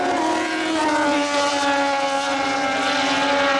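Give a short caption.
Several Moto2 bikes' Triumph 765 cc three-cylinder engines at high revs as a group goes through a corner. The engine notes overlap and their pitch steps up and down with gear changes.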